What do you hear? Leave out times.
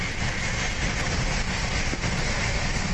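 Steady running noise of a moving passenger train heard from inside the coach, with wind rushing in through the open window.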